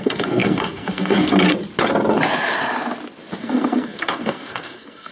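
Clattering and knocking of hand tools being shifted about, with a sharp knock about two seconds in; the rattling dies down near the end.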